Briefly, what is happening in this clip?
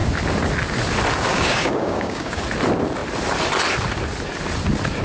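Wind buffeting the microphone of a camera carried by a downhill skier.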